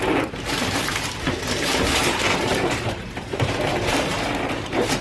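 Plastic packing wrap around a new sewing machine crinkling and rustling as hands work at it inside its cardboard box. It comes on and off, with a brief lull a little after halfway.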